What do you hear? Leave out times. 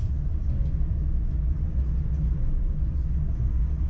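PESA Swing 122NbT low-floor tram running on the track, heard from the driver's cab: a steady low rumble.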